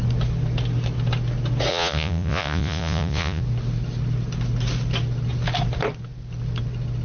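Fiskars sliding paper trimmer cutting a sheet of cardstock in one short stroke about one and a half seconds in, with paper rustling and light clicks of the trimmer and sheet being handled, over a steady low hum.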